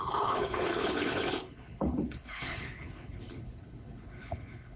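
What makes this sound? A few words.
slurping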